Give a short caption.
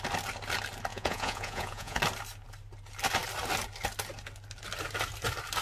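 Thin clear plastic bag crinkling as hands open it and pull a plastic model-kit sprue out of it: irregular rustling with a few sharper crackles.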